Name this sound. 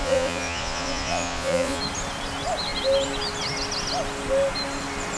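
cuckoo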